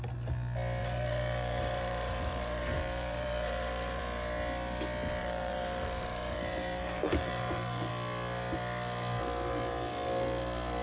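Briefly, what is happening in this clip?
Nespresso coffee machine's electric pump buzzing steadily.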